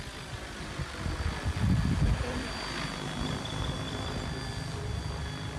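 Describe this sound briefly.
Fly Wing FW450 V2 electric RC helicopter flying overhead, its motor and rotor blades giving a steady high whine.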